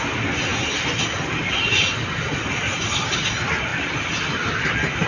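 Long freight train of open-top wagons rolling past: a steady rumble and rattle of wheels on the rails.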